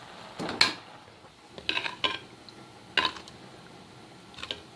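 A small glass bowl clinking and knocking against a steel pot and a clay basin as washed leafy greens are scooped out of water and tipped into the pot. The loudest clatter comes about a second in, with a few quicker clinks around two seconds, another near three, and lighter ones near the end.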